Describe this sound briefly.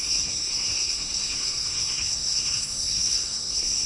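Steady, dense chorus of insects, a continuous high shrill that never lets up, with a few faint short chirps scattered through it.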